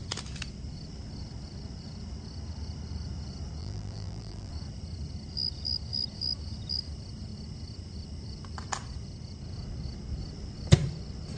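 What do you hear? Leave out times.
Small sharp clicks and taps of tools and metal watch parts being handled.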